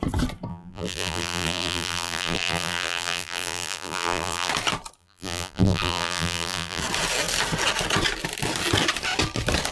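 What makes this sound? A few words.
balloons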